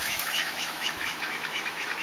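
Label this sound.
duck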